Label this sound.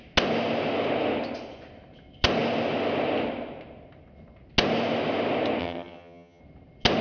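pistol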